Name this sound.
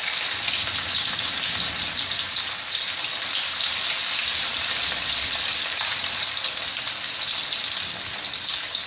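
frying pork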